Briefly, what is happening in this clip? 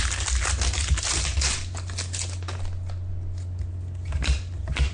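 Foil trading-card pack wrappers crinkling and tearing open in three longer stretches, with many sharp clicks between them as the cards inside are handled. A steady low hum sits underneath.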